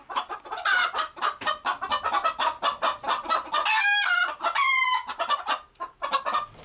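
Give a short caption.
Chickens clucking and squawking in quick, nearly continuous calls, with a few louder, longer squawks standing out.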